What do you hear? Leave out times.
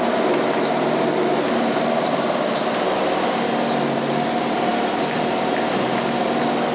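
Bobcat skid steer's diesel engine running steadily while the machine turns and works its bucket, with a constant engine hum and hiss.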